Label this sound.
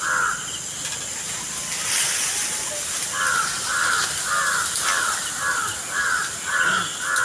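animal call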